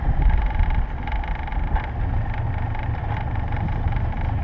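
Small boat's outboard motor running steadily as the boat moves slowly, with wind buffeting the microphone in the first second.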